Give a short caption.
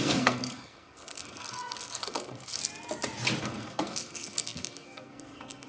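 Handling noise.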